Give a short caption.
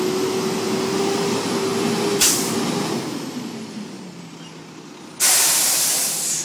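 Peterbilt 320 front-loader garbage truck's engine rising in pitch as it pulls forward.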